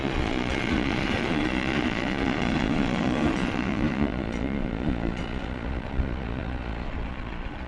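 Diesel railcar passing over a level crossing: a steady rumble of engine and wheels with some clatter from the rail joints, slowly fading as it moves away.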